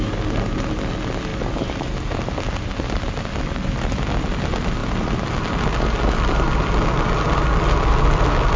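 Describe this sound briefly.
Heavy rain falling steadily.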